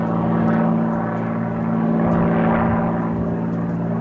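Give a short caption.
Beechcraft Bonanza A36 single-engine propeller plane climbing out after takeoff.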